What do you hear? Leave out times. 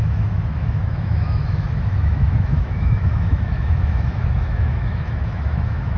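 Steady low rumble of distant road traffic, with faint, scattered short bird calls above it.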